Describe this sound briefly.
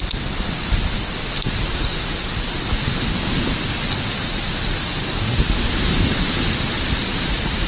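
Outdoor weedy-field ambience: insects, crickets by their sound, chirping steadily and high-pitched, over a low rumble of wind on the microphone.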